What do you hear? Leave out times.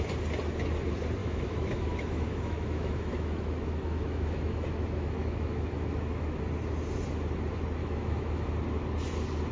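WAP-7 electric locomotive standing at the platform with a steady low hum. An electric suburban train passes on a neighbouring track.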